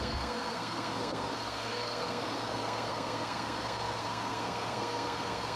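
Upright bagged vacuum cleaner running steadily with a constant motor whine as it vacuums spilled potting soil off the floor.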